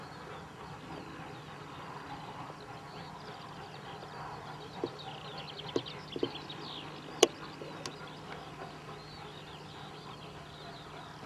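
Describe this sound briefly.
Steam locomotives 30.33 and 93.1420 working a train in the distance, a steady low rumble, with birds chirping throughout.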